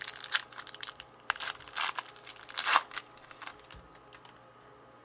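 Foil wrapper of a trading-card pack being torn open and crinkled: a series of short crackling tears, the loudest about three seconds in, then it goes quiet.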